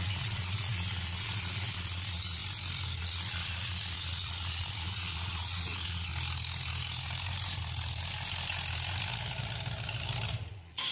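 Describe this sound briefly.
Demolition derby car's engine running as the car drives slowly across grass, its pitch stepping up and down several times with the throttle.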